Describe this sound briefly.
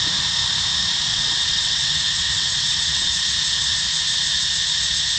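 Steady droning chorus of forest insects, a constant high-pitched buzz with no breaks.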